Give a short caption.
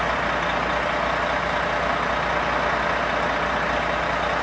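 Steady mechanical drone with several held hum tones, like an idling heavy engine.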